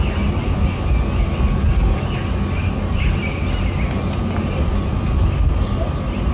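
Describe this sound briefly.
Outdoor background sound: a steady low rumble, like wind on the microphone, with birds chirping here and there.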